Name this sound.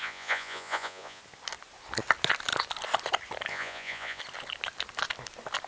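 dog chewing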